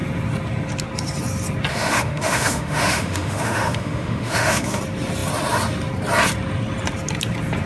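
Ballpoint pen scratching across paper as a clear plastic strip drawing compass is swung around its pivot to draw a circle, heard as a series of short, quiet scratching strokes, mostly from about one and a half to six and a half seconds in.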